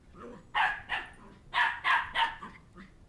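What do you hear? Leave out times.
Sheltie puppy barking in play. The barks come in short volleys.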